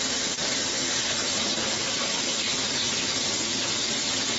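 Kitchen tap running steadily into the sink as rice is rinsed under it.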